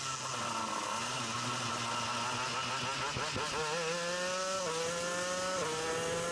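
Shifter kart's two-stroke engine under hard driving: the revs fall off into a corner, then climb again about three seconds in. Two upshifts follow about a second apart, each dropping the pitch suddenly before it rises again.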